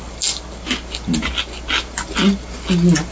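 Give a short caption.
A man eating with his mouth full.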